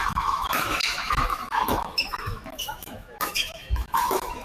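Pickleball paddles striking the hard plastic ball in a short exchange at the net, a series of sharp pops, with sneakers squeaking briefly on the court surface about two seconds in.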